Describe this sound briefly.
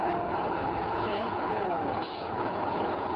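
1997 Orion V transit bus with its Detroit Diesel Series 50 diesel engine running, a steady dense noise.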